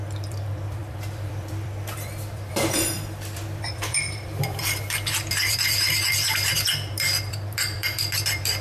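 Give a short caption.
Metal spoon stirring a thick creamy sauce in a ceramic bowl, clinking against the bowl.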